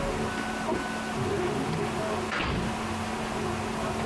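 Vector 3 3D printer at work, faint: its stepper motors give short whining tones that jump between pitches over a steady hum. There is a low thump at the start and a louder brief rasping knock about two and a half seconds in.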